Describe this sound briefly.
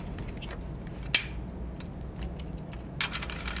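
Metal parts of an Eternal Attacker FX-3 shotgun being handled and fitted back together during reassembly: a few separate sharp clicks.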